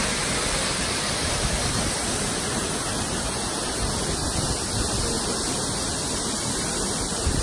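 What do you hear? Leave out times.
Minoo Falls, a tall waterfall, pouring into its plunge pool: a steady, unbroken rush of falling water.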